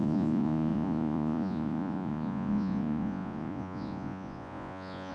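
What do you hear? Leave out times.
Audi SQ7's V8 TDI diesel engine as the SUV drives by at low speed, its note swelling and fading over several passes and breaking off abruptly a few times. Birds chirp in the background.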